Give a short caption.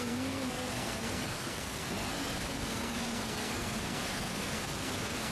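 Distant FM reception, via sporadic-E, of Egypt's ERTU Quran radio on 90.5 MHz through a Blaupunkt car radio: Quran recitation in long, held, wavering notes, barely above heavy hiss.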